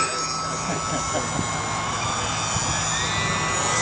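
High whine of a UMX Turbo Timber micro RC plane's electric motor and propeller, loudest at the start as the plane passes close by, then lower as it moves away. About three seconds in, a higher whine rises in pitch and holds.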